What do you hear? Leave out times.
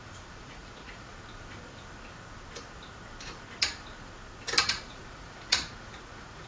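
Irregular sharp clicks and clinks of hands handling the switch housing on the underside of a Crest ceiling fan, loosening its parts for removal; about fifteen clicks.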